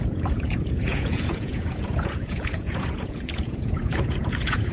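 Wind buffeting the microphone and sea noise aboard a small fishing boat: a steady low rumble with scattered light clicks and knocks.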